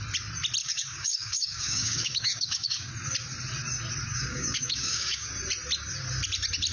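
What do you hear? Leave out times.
Olive-backed sunbird (sogon) giving its rapid, scratchy ngriwik twittering nonstop.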